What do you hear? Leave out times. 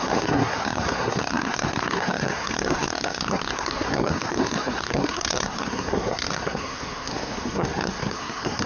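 Rattling, crackling clatter from a bicycle-mounted camera and bike as they roll over a paved bike path: irregular clusters of sharp clicks over a steady rushing noise of tyres and wind.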